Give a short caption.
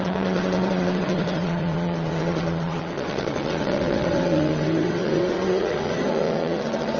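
2022 KTM 300 TPI single-cylinder two-stroke engine running under load on a dyno, on 60:1 premix with its oil-injection pump deleted.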